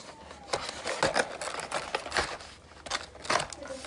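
A small cosmetics case being handled and worked open by hand: a few sharp clicks and taps amid light rustling of packaging.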